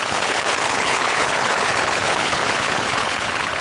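Audience applauding, building up over the first second and easing slightly toward the end.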